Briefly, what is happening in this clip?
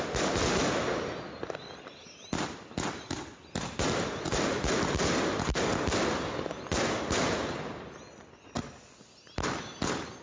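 A Katan Event Box 228-shot firework cake firing: rapid volleys of launch shots and bursts in quick succession.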